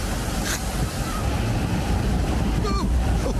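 Rushing water in a log flume channel with a steady low rumble as the log boat is carried onto and up the lift hill's conveyor belt.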